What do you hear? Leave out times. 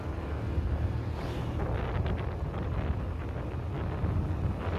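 Wind buffeting the microphone of a camera on a moving vehicle, rising and falling in gusts over a steady low rumble of engine and road.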